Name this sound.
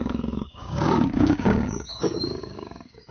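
leopard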